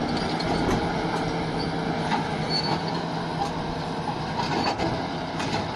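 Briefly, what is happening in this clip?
Caterpillar D6T crawler dozer's diesel engine running under load with clanking tracks.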